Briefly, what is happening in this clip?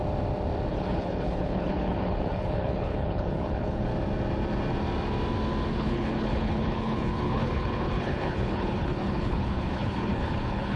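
Yamaha MT-10 motorcycle engine running at a steady cruise under a constant rush of wind noise.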